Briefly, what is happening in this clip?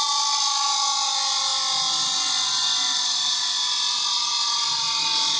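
Bench grinder's abrasive wheel spinning: a steady high whine over a hiss.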